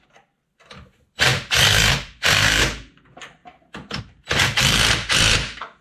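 Cordless impact gun hammering in two bursts of about a second and a half each, with a few short blips between them, as it tightens the nut of a clamp-style tool onto an inner tie rod.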